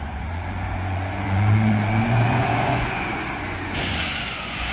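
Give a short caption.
Heavy diesel trucks, a fire engine among them, driving past and accelerating through a junction.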